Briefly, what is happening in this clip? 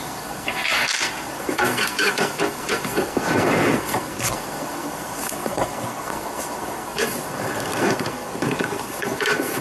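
Screwdriver turning screws out of the sheet-metal case of a hot-air rework station: irregular metallic clicks and scrapes in short runs, with brief pauses between them.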